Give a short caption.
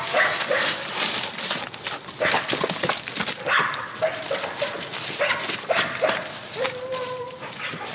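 Pit bull tugging and thrashing on a springpole rope toy, making short growling sounds, while dry leaf litter crunches and rustles under its feet in frequent short crackles.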